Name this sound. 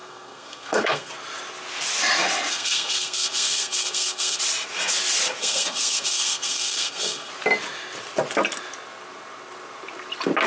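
rag rubbing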